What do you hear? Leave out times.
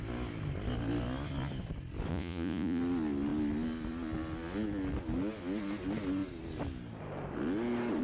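Motocross bike engine on a dirt-track lap, its pitch climbing hard and falling away again and again as the throttle is opened and shut.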